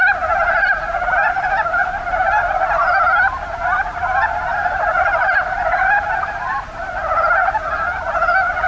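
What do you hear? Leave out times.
Mountain brown frogs (Rana ornativentris) calling in a dense chorus, short rapid croaks overlapping one another without a break.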